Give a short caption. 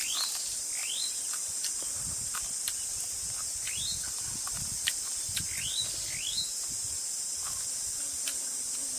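Steady high-pitched drone of insects in dry forest.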